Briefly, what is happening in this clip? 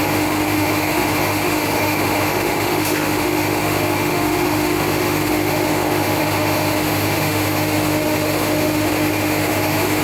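Small gasoline engine running steadily at a constant speed, driving a forage chopper that is cutting forage for silage.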